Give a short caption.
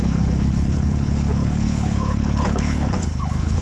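Tube-chassis rock-crawling buggy's engine running under load over rock, its pitch rising and falling as the throttle is worked, with occasional knocks and clatter from the chassis and tyres.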